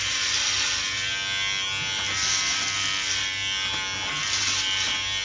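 Electric hair clippers buzzing steadily as they cut through hair, then cut off with a click near the end.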